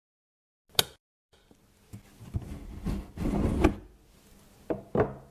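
A desk lamp's switch clicks on, then a cardboard box is slid and handled, its lid rubbing and knocking as it is lifted, with a loud thump near the middle and two lighter knocks near the end.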